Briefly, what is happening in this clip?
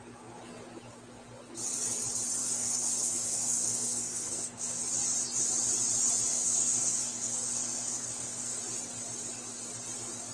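Airbrush hissing in short bursts as the trigger is pressed and released, with many quick stops and starts.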